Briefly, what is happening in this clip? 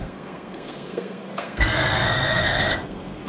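GEPRC CineLog35 FPV drone knocking down onto a hard surface with a few sharp knocks.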